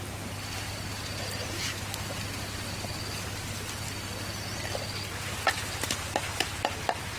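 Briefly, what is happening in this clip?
Wooden pestle pounding chili and salt in a mortar.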